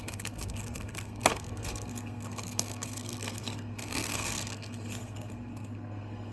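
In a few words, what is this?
plastic wrapping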